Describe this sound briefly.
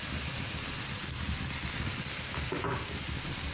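Minced meat and diced vegetables sizzling in a nonstick frying pan while a spatula stirs and breaks up the meat, scraping across the pan.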